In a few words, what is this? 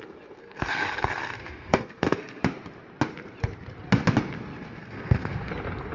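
fireworks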